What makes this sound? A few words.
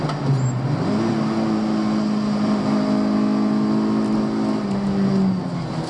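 car engine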